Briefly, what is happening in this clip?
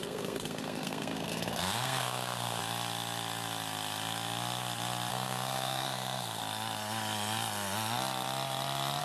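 Two-stroke chainsaw engine running.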